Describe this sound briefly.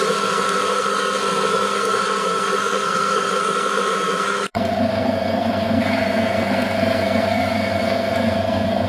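Small metal lathe running steadily, its motor and gear train giving a whine made of several steady tones.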